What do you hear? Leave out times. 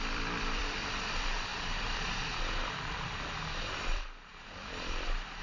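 Kawasaki motocross bike's engine revving up and down repeatedly as it is ridden hard around the track, heard onboard with steady wind rush on the microphone.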